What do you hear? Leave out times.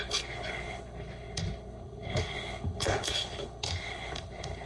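Small kitchen knife cutting a cucumber into small chunks on a cutting board: irregular light taps and clicks of the blade through the cucumber onto the board, with a few sharper knocks.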